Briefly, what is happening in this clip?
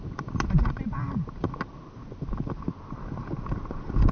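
Mountain bike riding over a dirt singletrack: irregular clicks and rattles from the bike over bumps.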